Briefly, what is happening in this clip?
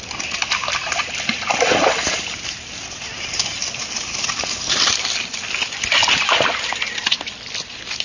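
Footsteps of a walker and small dogs crunching and clicking over stream-bed pebbles, with rustling swells as they brush through plants.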